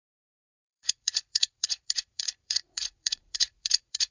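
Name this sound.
ticking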